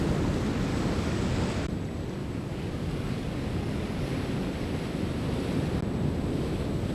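Ocean surf washing over a rocky shoreline, mixed with wind buffeting the microphone: a steady, low rush of noise that shifts slightly about two seconds in and again near the end.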